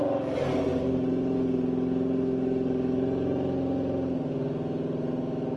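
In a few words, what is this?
car engine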